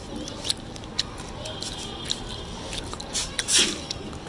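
Wet laundry being handled and hung out: rustling cloth with a scatter of short sharp snaps. The loudest is a brief flap about three and a half seconds in, as a garment is pulled from the bucket.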